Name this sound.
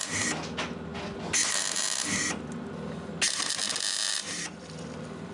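MIG welder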